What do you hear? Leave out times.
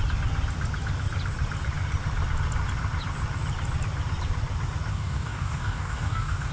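Rural outdoor ambience: scattered bird chirps over a steady low rumble.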